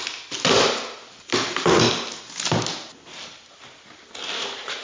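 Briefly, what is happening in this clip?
Cardboard shipping box being opened by hand: flaps pulled open and cardboard rustling and knocking.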